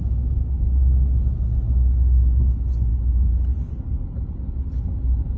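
Steady low rumble of a car driving on a mountain road, heard from inside the cabin: engine and road noise.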